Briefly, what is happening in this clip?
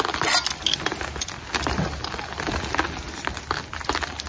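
Wooden spoon stirring pancake batter in a stainless steel pot: irregular soft scraping, clinking and tapping, with some rustling in between.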